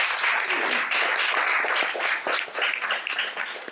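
A room full of people applauding, a dense patter of hand claps that is strongest in the first half and thins out toward the end.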